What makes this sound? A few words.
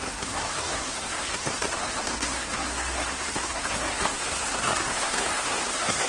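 rain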